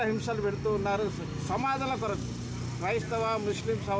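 A man speaking in Telugu, with a steady low hum beneath his voice.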